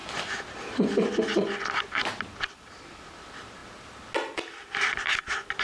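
Kittens clawing and scrabbling at a net curtain by a window, making scattered scratches, light taps and cloth rustling. About half a second in comes a quick run of four short vocal sounds.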